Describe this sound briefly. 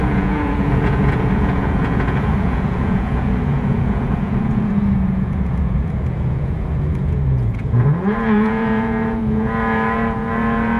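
Car engine heard from inside the cabin at speed.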